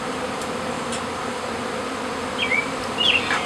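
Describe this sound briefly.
A honey bee swarm buzzing, a steady dense hum of many bees flying around their cluster in a tree. Three bouts of short high chirps rise above the hum.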